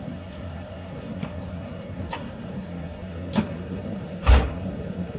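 Gas boiler switching on: a steady low hum with several sharp clicks and a louder low thump about four and a half seconds in.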